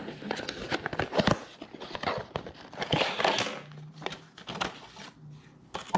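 A small cardboard box being opened by hand: paper and card rustling and crinkling as the inserts and paper cards are slid out, with many short sharp clicks and taps as pieces are handled and set down.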